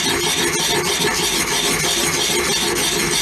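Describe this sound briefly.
Steel bevel of a skew chisel rubbed in small circles on a wet metal card file, a steady rapid scraping that honing produces as it works the burr back and forth along the edge. The scraping comes in long stretches broken by short pauses, each with a sharp click as the tool is lifted or set back down.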